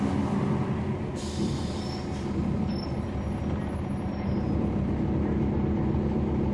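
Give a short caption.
On-board sound of a NABI 416.15 transit bus with a Cummins ISL9 inline-six diesel and a ZF EcoLife automatic transmission, the engine note rising and falling as the bus moves through traffic.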